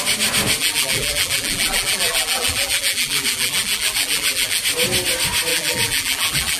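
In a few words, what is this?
cooking pot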